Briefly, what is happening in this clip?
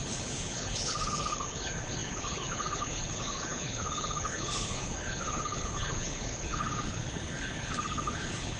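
Chorus of calling insects: a steady high-pitched trill.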